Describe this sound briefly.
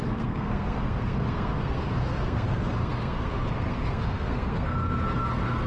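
City street traffic: a steady rumble of engines and tyres.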